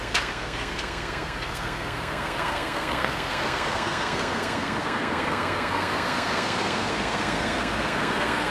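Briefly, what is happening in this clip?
Road traffic: cars and a van driving across a level crossing one after another, a steady sound of engines and tyres that swells as each vehicle passes.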